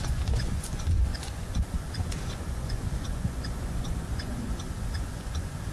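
Car cabin while driving: low engine and road rumble with a turn-signal indicator ticking evenly, about two to three clicks a second. A couple of dull thumps sound between one and two seconds in.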